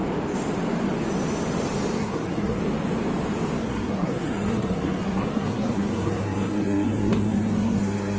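Loud, steady machinery noise from a standing air-conditioned train. About six and a half seconds in, a steady low droning hum joins it, close up at the coach door.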